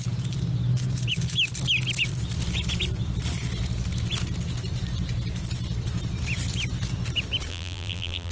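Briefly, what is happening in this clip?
Ducklings peeping.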